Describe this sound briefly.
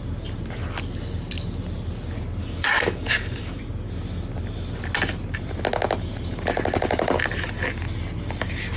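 An iPhone 13 retail box being handled and unpacked by hand: scattered clicks, scrapes and rustles of cardboard and packaging.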